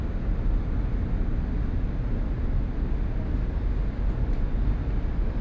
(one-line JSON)
{"title": "臺北市立聯合醫院仁愛院區, Taipei City - By walking to the hospital", "date": "2015-07-24 13:26:00", "description": "By walking to the hospital", "latitude": "25.04", "longitude": "121.55", "altitude": "17", "timezone": "Asia/Taipei"}